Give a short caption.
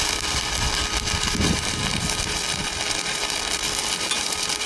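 Stick (shielded metal arc) welding on steel plate.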